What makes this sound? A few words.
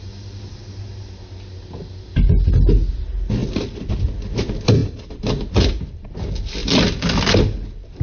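angle grinder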